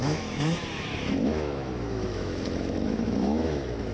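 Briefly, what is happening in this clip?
Dirt bike engine running and being revved while ridden slowly through the woods, its revs rising and falling several times.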